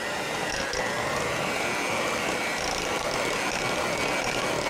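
Electric hand mixer running steadily, its beaters churning a thick, lumpy banana batter in a glass bowl, with scattered clicks that grow more frequent in the second half.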